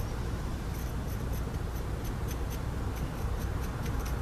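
Flat paintbrush dry-brushing a small plastic model part: quick, light strokes scratching back and forth, about five a second, over a steady low hum.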